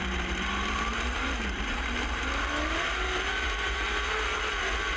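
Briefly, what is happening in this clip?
Winged dirt-track sprint car's V8 engine at racing speed, heard from the car itself.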